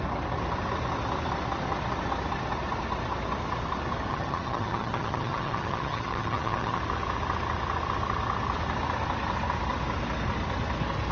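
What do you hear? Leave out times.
Scania R440 truck's 13-litre straight-six diesel idling with a steady low hum.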